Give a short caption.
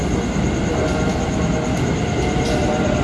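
KRL Commuter Line electric multiple unit passing through the station without stopping: a steady rumble of wheels and traction motors that grows slightly louder.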